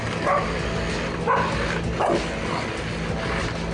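A dog barking, four short sharp barks in the first two and a half seconds, over a steady low hum.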